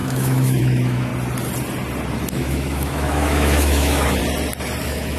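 Small four-stroke Honda GX engine of a string trimmer running, its speed rising and falling. The engine note drops lower about two seconds in.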